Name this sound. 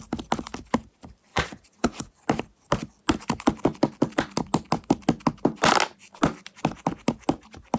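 slime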